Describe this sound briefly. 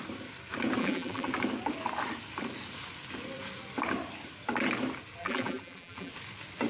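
Spatula stirring and scraping an onion-and-egg mixture around a metal pan, irregular scrapes and knocks over a steady sizzle of frying.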